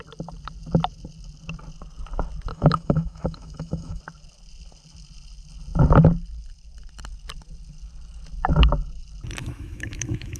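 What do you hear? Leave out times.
Muffled underwater sound from a camera in its waterproof housing in shallow sea water: a low rumbling wash of moving water with many scattered knocks and clicks and a few louder thumps.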